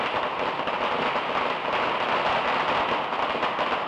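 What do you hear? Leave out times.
Firecrackers going off in the road in a rapid, unbroken crackle of many small bangs.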